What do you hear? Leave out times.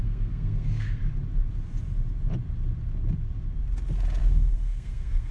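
Car engine and road rumble heard from inside the moving vehicle.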